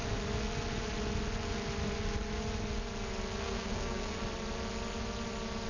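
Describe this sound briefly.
DJI Mavic drone's motors and propellers whining steadily in flight, a pitched hum that wavers slightly up and down over a constant hiss.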